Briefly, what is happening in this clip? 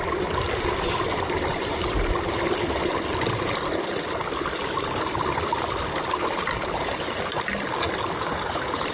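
Pond water draining into an overflow pipe through a caged drain guard, a steady rushing gurgle.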